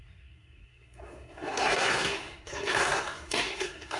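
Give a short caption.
Power wrench running in three short bursts of rapid mechanical chatter, spinning out the bolt that holds a Craftsman 12-inch lathe's headstock to its bed.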